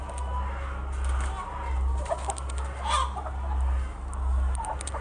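A shed full of broiler breeder hens and roosters, many birds clucking and calling at once, with one louder call about three seconds in. A low rumble swells and fades underneath.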